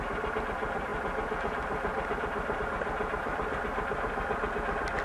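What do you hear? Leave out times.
Motorcycle engine idling steadily.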